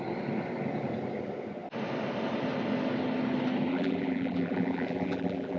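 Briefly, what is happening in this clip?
Tractor engine and machinery running, heard from inside the cab, a steady noise with a low engine hum.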